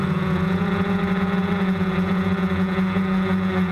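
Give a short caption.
Multicopter's electric motors and propellers humming steadily, close to the microphone, with only slight wavers in pitch.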